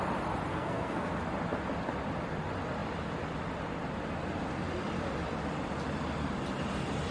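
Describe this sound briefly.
Steady urban road-traffic noise: a continuous hum and rush of passing vehicles on the surrounding streets.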